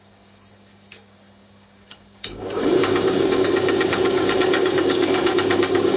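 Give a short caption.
A few faint taps.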